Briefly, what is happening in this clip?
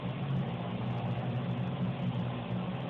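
Parrot AR.Drone 2.0 quadcopter's rotors buzzing steadily in flight: a constant low hum under an even rushing whir.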